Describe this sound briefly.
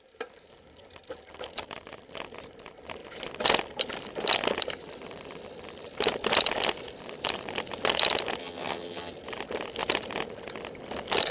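A mountain bike rattling and clattering on a downhill dirt trail: knocks and rattles of the bike and the crunch of its tyres on dirt, picked up by a camera mounted on the bike or rider.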